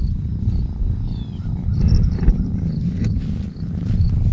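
A steady low rumbling noise, with an insect chirping in a regular rhythm of about three chirps a second.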